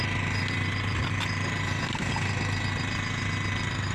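Boat engine running steadily at idle, a low even hum, with a couple of light clicks.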